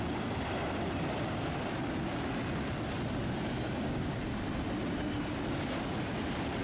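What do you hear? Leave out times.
Double-stack container train of well cars rolling past close by: steady loud noise of steel wheels on the rails.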